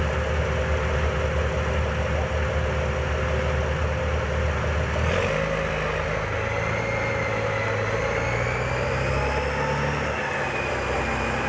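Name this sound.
armoured vehicle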